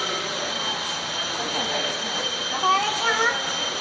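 Steady rushing background noise with a thin high steady tone, and a short voice-like call about three seconds in.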